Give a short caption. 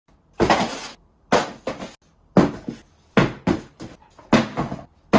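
Replacement suspension parts being set down one after another.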